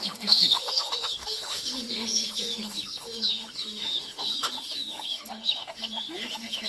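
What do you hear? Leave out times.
A flock of chickens clucking around a coop.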